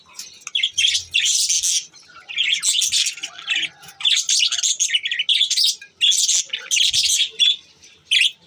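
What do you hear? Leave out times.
A flock of budgerigars chirping and chattering.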